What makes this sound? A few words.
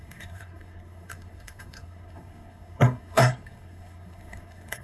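egg cracking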